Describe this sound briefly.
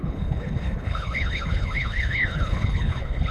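Wind buffeting the microphone of a kayak-mounted action camera.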